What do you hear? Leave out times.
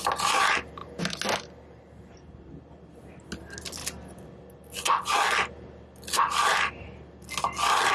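A chef's knife slicing bell peppers into strips on a plastic cutting board.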